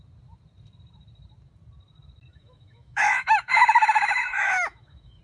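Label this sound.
rooster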